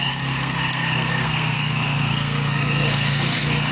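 A steady low mechanical drone that grows slightly louder toward the end, with faint short high chirps repeating a few times a second over it.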